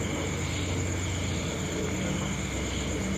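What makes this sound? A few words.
vehicle engine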